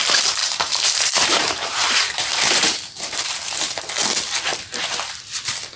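Plastic crinkling as a diamond painting kit is folded and slipped back into its small plastic bag. The crinkling is dense for the first few seconds, then thins to scattered rustles.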